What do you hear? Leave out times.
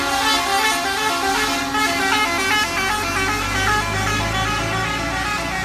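Several truck horns sounding together in long, continuous blasts. Their pitches shift in steps, as the trucks drive past.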